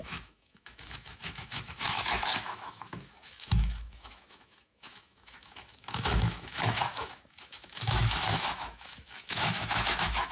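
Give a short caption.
Kitchen knife slicing a savoy cabbage finely on a wooden cutting board.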